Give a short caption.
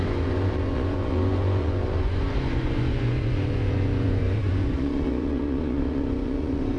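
Yamaha Tracer 7's 689 cc parallel-twin engine through a GPR exhaust, under way, its revs climbing and dropping again and again as it goes through the gears.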